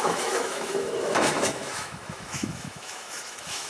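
Handling noise from a sheet of corrugated metal roofing against a plastic wheelbarrow tub, with one sudden loud clatter about one and a half seconds in, then quieter rustling.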